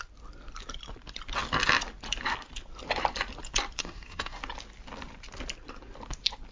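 Close-miked eating of boiled shellfish: chewing and mouth sounds mixed with sharp crackles and snaps as shells are cracked and peeled by hand.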